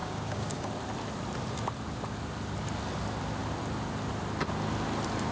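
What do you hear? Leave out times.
Takoyaki batter sizzling on a hot griddle pan.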